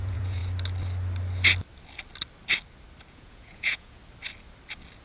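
Background of a voice-over recording: a steady low hum that cuts off about one and a half seconds in. After it comes a quieter stretch with a few scattered sharp clicks and breath-like mouth noises.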